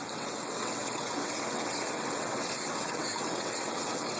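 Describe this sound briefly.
Bachmann Emmett Kelly Jr. circus model train cars rolling past on the track: a steady rolling rumble with many small clicks and clatters from the wheels on the rails.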